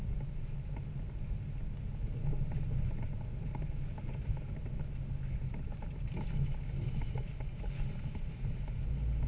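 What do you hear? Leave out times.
Toyota Land Cruiser 80 Series inline-six engine running steadily with a wavering low rumble while the truck drives an off-road trail.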